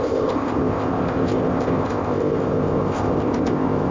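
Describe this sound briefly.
City bus running, heard from inside the passenger cabin: the engine and drivetrain whine slowly rises in pitch and the road noise grows louder as the bus gathers speed.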